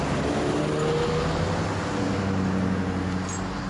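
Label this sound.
vehicle engine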